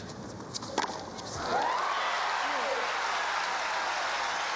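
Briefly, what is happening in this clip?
Tennis rally.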